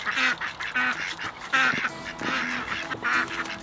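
Domestic ducks quacking over and over, short nasal calls about two a second.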